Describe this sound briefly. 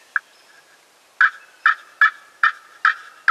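Wild turkey calling.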